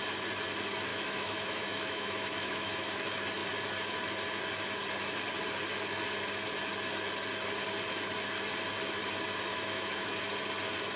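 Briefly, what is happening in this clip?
Electric stand mixer running steadily at an even speed, its motor humming as the beater creams a margarine cake batter in a stainless-steel bowl.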